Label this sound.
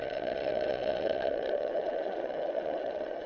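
boat engine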